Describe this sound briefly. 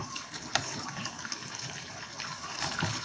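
Wooden spatula stirring jaggery into mango gravy in a steel kadai: faint wet stirring with scattered light knocks of the spatula against the pan.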